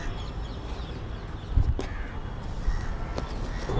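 Crows cawing a few times in the background over a low rumble, with a few knocks from soil and a carton being handled close to the microphone.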